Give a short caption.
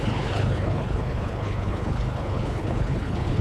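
Steady road noise of motor scooter traffic, with the continuous low hum of small scooter engines running along the road.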